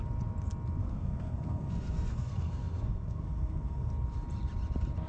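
Steady low rumble of wind and water around a small drifting boat, with a faint steady hum and scattered light clicks.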